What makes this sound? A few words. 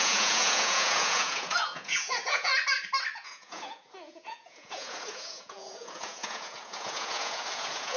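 toy car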